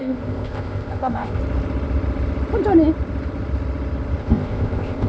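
Combine harvester's engine running steadily with a low rumble while its unloading auger discharges threshed oats into a bulk bag.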